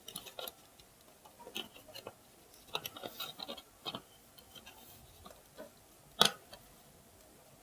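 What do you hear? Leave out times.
Scattered small clicks and taps of hands handling the hair dryer's plastic housing, switch and wiring while fitting them back into place.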